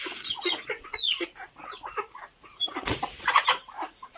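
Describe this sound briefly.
A flock of domestic hens clucking as they feed, with many short calls overlapping throughout.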